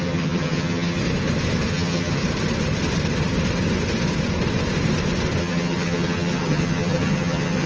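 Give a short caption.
Kubota DC-105X combine harvester running steadily under load as it cuts and threshes lodged rice, a constant low engine hum with the clatter of its threshing machinery.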